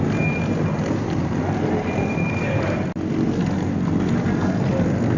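Rolling suitcase wheels rumbling steadily on a hard floor, with a faint high squeak now and then and a brief break about three seconds in.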